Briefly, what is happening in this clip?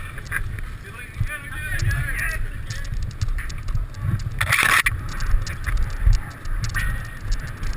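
Water sloshing and splashing around a body-worn camera as the wearer swims through the loch.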